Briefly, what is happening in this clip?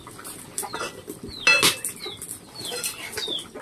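Metal pots, dishes and utensils clinking and clanking now and then, two clanks much louder than the rest, with chickens clucking in the background.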